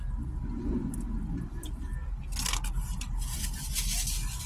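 A paper napkin and food wrapper rustling and being crumpled by hand, in bursts about halfway through and again near the end, over a steady low rumble inside a parked car.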